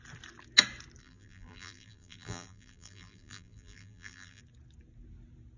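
Metal spoon stirring a pot of wet vegetable and shrimp stew: soft, wet stirring with scattered light ticks and a sharp clink of the spoon against the pot about half a second in. A faint steady hum runs underneath.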